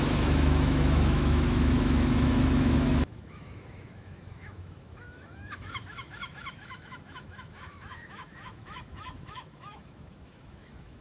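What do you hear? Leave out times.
Idling bus engines hum steadily under the bustle of a covered bus station.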